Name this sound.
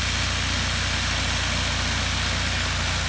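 aircraft engine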